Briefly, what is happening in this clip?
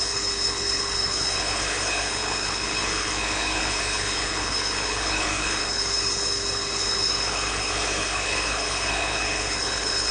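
Bench polishing motor running steadily, its buffing wheel spinning against a watch case held to it. The metal rubs on the wheel in a steady hiss.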